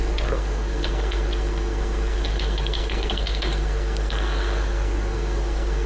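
Computer keyboard keys clicking as a word is typed: a few separate keystrokes, then a quick run of them near the middle, over a steady low electrical hum.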